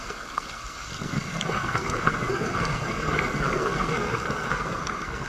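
Muffled underwater sound through a camera housing: a scuba diver's exhaled bubbles gurgling up for about four seconds, starting about a second in.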